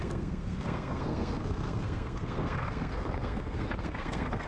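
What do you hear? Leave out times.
Wind rushing over the microphone of a camera riding on a mountain bike descending a trail, with steady low rumble and frequent small knocks and rattles from the bike over rough ground.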